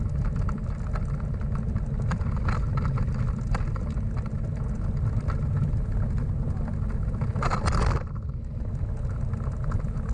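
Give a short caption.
Schwinn pet bike trailer rolling along a paved path, heard from inside: a steady low rumble with frequent light rattles and knocks as it goes over bumps.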